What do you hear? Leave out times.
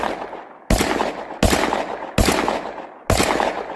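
Panzer EG200 12-gauge lever-action shotgun fired rapidly.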